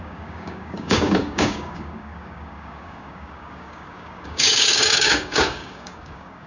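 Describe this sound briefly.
Metal clanks from the stainless steel partition bars and fittings of a horsebox being handled.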